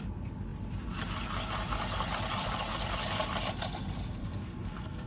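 Steady low rumble of a car idling, heard from inside the cabin, with a broad hiss that swells about a second in and fades out around four seconds in.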